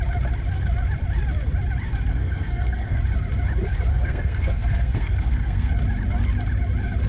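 Steady low rumble of a sportfishing boat's engine running, with a faint, restless higher chatter above it.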